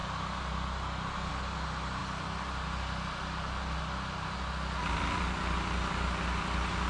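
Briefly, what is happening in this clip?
Gas-engine P40 pressure washer running steadily while its water jet hisses from the spray gun.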